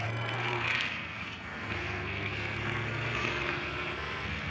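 Several racing trucks' diesel engines running as the trucks drive along the circuit, a steady low drone that dips briefly about a second in and then picks up again.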